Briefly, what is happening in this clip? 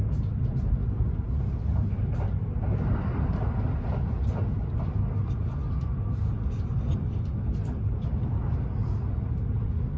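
Steady low rumble of a Kintetsu 80000 series 'Hinotori' limited express train running at speed, heard from inside the passenger cabin, with faint clicks from the wheels on the track.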